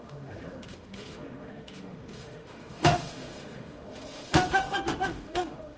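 Boxing gloves cracking on focus mitts: one sharp pop about two and a half seconds in, then a quick flurry of about six hits a second and a half later. A low murmur of voices runs underneath.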